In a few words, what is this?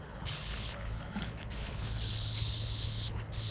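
spray can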